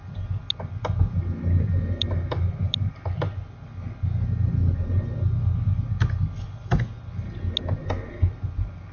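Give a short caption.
Computer mouse clicks and a few keyboard key presses, single sharp clicks at irregular intervals, over a low steady hum.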